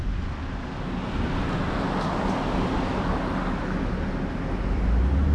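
Car driving slowly, heard from a camera mounted on its roof: a low road and engine rumble with wind on the microphone, the rumble growing louder about five seconds in.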